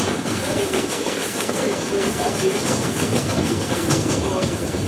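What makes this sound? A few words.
train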